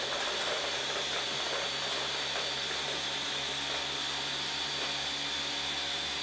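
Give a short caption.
Ninja Mega Kitchen System's 1500-watt blender crushing ice in its 72 oz pitcher on the crush setting, a loud steady motor-and-blade noise as the cubes are reduced to snow.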